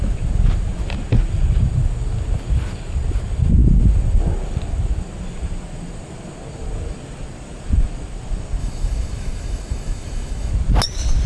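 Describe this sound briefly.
Wind buffeting the microphone, with a few light clicks.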